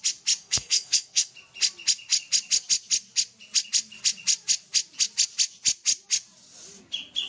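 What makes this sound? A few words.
bulbul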